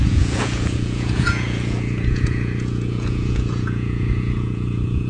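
A few faint clicks as a stopped circular saw's blade is handled against a plastic square, over a steady low hum.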